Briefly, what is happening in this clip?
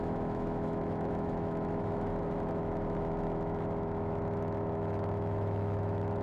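Flight Design CTSW light aircraft's Rotax 912 four-cylinder engine and propeller, heard inside the cockpit. It runs steadily at low power while lined up on the runway.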